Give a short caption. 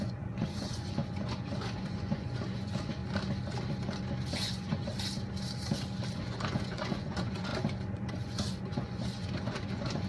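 A wire whisk stirring and scraping a thick chocolate mixture around a stainless steel bowl, with irregular scraping ticks against the metal, over a steady low mechanical hum.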